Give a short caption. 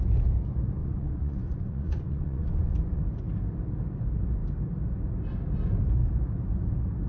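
A loaded dump truck's diesel engine and road noise make a steady, heavy low rumble.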